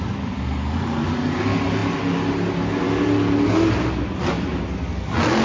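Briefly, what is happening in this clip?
Monster truck engine revving hard in repeated surges, its pitch rising and falling as the truck is thrown around the dirt floor and pulled up onto its rear wheels.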